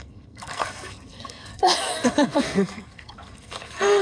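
Pool water sloshing and splashing around a swimmer, with a short burst of laughter about two seconds in.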